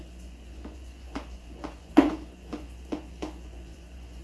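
A table knife tapping and scraping against a round aluminium baking pan while cutting and lifting out a piece of cake: a series of short sharp clicks, the loudest a little past halfway.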